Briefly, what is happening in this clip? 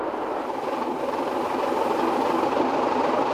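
Metre-gauge electric train running along the track.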